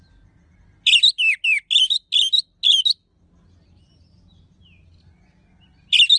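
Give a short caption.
Orange-headed thrush singing.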